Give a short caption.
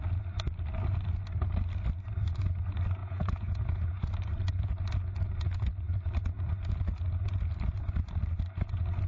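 Mountain bike riding fast down a rough dirt trail, picked up by a handlebar-mounted GoPro: a steady low rumble of tyre and frame vibration with frequent rattles and knocks from the bike over the bumps.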